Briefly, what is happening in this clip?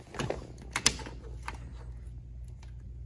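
Light, irregular metallic clicks and rattles of a small padlock, its hasp and a key on a short chain being handled while the key is worked into the lock to unlock it.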